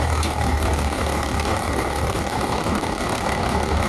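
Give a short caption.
1987 Mitsubishi Fuso truck's diesel engine idling while its injector lines are cracked loose one at a time, a cylinder-drop test.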